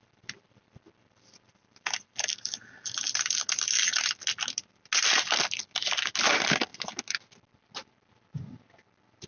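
A hockey card pack's wrapper torn open and crinkled by hand: a run of irregular crackling rips starting about one and a half seconds in, with a brief pause in the middle and the loudest rip shortly before the end.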